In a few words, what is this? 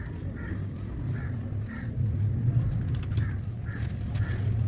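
bird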